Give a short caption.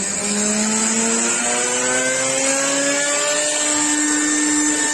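CNC router spindle spinning up.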